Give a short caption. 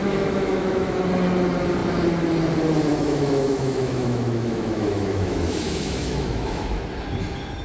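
Ezh3 metro train's traction motors whining as it pulls into a station and brakes, the whine falling steadily in pitch as it slows, over wheel-on-rail rumble.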